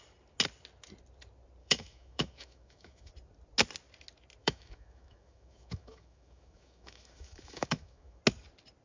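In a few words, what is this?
wood chopping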